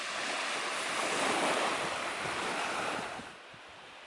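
Lake Superior surf washing onto a sandy beach, a steady rushing noise with some wind; it drops quieter about three seconds in.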